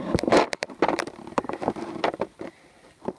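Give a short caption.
Close handling noise.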